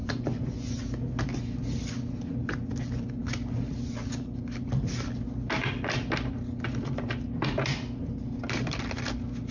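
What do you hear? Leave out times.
Tarot cards being handled: scattered sharp clicks and taps as cards are shuffled and laid down.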